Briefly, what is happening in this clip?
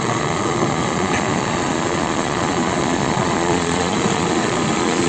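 Diesel engine of a Case 770 backhoe loader running under load as it works its front bucket through dry soil.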